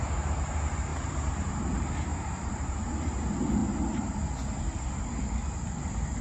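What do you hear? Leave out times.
Steady, unbroken high-pitched trilling of insects in the trees, over a faint low rumble.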